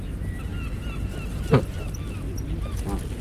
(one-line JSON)
{"title": "Burgess Park, Picton St, London, Greater London, UK - Life by the Burgess Pond", "date": "2013-01-20 13:30:00", "description": "Stereo recording with a Zoom h4n by the Burgess Pond during snowy conditions.", "latitude": "51.49", "longitude": "-0.08", "altitude": "2", "timezone": "Europe/London"}